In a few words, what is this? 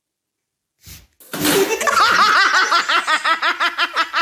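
laughter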